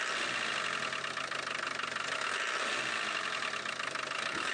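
Land Rover 300Tdi four-cylinder turbodiesel idling, heard close at the inlet manifold: a steady, rapidly pulsing hiss of air pressure escaping through the failed inlet manifold gasket over the engine's clatter.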